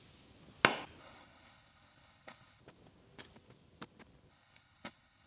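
A metal teaspoon clinking against small glass tumblers while honey is spooned into them. One sharp clink about half a second in rings briefly, then a few faint ticks follow.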